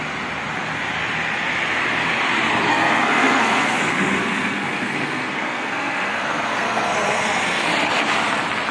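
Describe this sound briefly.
Road traffic.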